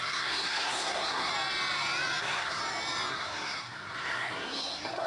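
A crowd of children shouting and cheering together, many voices at once. It starts abruptly just after the opening and carries on loud and steady.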